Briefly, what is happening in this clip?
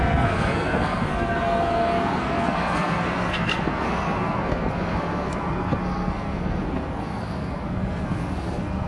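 A vehicle passing.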